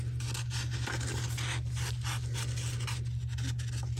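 Sheets of old paper rustling and sliding as the pages and inserts of a handmade paper journal are handled and a folded paper piece is worked out of a pocket, with a few light taps. A steady low hum runs underneath.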